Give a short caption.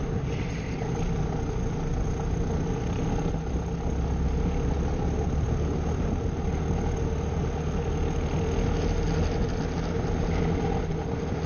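Four-stroke racing kart engine heard onboard, running hard around the track.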